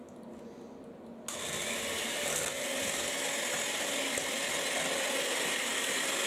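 Electric hand mixer switched on about a second in, then running steadily, its beaters whisking egg whites in a stainless steel bowl towards a foam.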